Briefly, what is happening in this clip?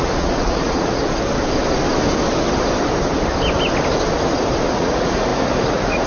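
Outdoor field ambience.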